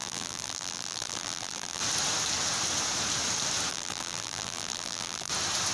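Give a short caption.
Heavy rain pouring onto wet paving and a road, a steady dense hiss.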